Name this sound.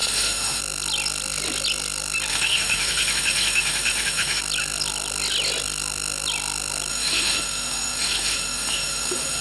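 animal call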